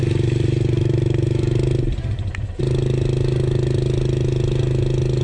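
Motorcycle engine running at steady revs while riding through floodwater; the engine note drops away briefly about two seconds in, then picks up again at the same pitch.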